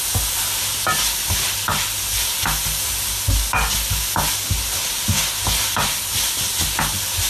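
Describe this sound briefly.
Onions and sliced tomatoes frying and sizzling in spiced oil in a metal kadai while a wooden spatula stirs them, its edge knocking against the pan at irregular intervals.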